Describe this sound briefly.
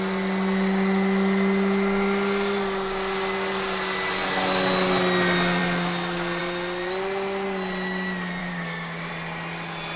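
E-flite Carbon-Z Cessna 150 Aerobat RC plane in flight, its electric motor and propeller giving a steady hum.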